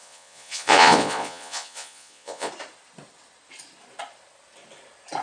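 Handling noise from a wooden model sailboat's rigging and sails: one louder knock and clatter about a second in, followed by a few small scattered clicks and light knocks.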